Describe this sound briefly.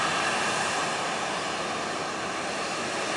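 Jet engines of a taxiing Boeing 737-800.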